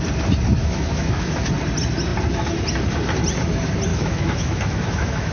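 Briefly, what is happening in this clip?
Sydney tramway freight car 24s, built in 1903, running along the track: a steady low rumble of wheels and running gear on the rails.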